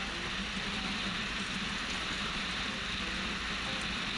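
A van driving along a road, heard from a camera fixed to its outside: steady engine and road noise with the rush of passing air.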